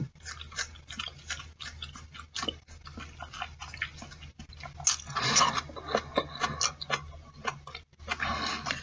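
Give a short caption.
Close-up chewing of a mouthful of black bean noodles (jajangmyeon): irregular small clicks and mouth sounds, a few louder than the rest, over a faint low hum.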